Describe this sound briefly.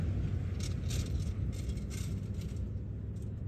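Steady low road rumble of a moving car, heard from inside the cabin.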